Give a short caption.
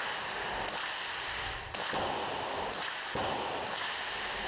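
Ruger 10/22 semi-automatic .22 LR rifle firing about fifteen shots at an uneven pace, each crack ringing in the enclosed range.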